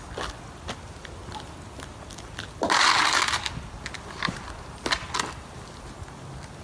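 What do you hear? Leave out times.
Boots and snowboard scraping and crunching over the lake ice.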